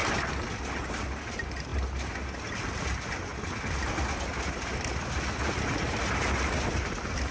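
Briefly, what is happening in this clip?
4WD vehicle driving over a corrugated dirt track: a steady low rumble of engine and tyres with road noise over it.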